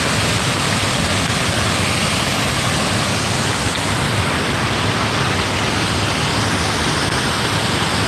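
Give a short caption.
Steady outdoor hiss with a few faint ticks scattered through it.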